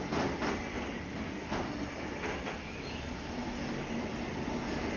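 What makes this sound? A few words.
freight train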